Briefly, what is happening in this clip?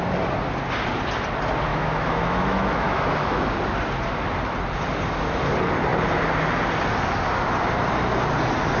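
City street traffic noise: passing cars and trucks, swelling and fading slowly, with a low engine hum under it through the first two-thirds.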